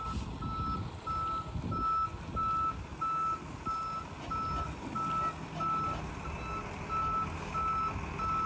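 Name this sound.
reversing alarm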